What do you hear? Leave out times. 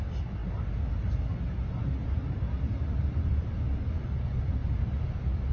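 Steady low rumble of a coach bus's engine and tyres at highway speed, heard inside the cabin.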